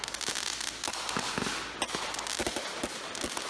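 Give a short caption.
Consumer aerial fireworks going off in quick succession.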